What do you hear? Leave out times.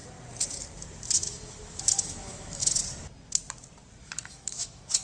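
Small knife chopping a red onion held in the hand: a string of short, crisp, irregular clicks as the blade cuts through the onion.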